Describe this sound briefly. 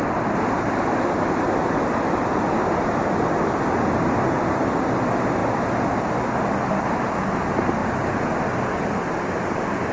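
Creek water rushing over rocks: a steady, even rushing noise.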